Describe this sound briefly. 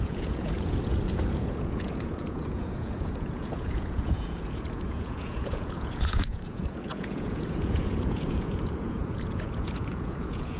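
Wind buffeting the microphone over water lapping against a riprap river bank.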